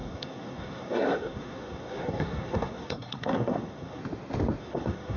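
Handling noise: scattered knocks and rustles, with a louder bump about half a second in and a sharp click about two and a half seconds in.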